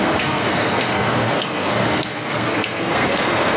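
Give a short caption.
Ryobi 524 HE four-colour sheetfed offset printing press running: a steady mechanical clatter with a dense patter of rapid clicks.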